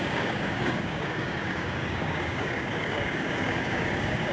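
Steady noise of road traffic, with heavy vehicles running close by.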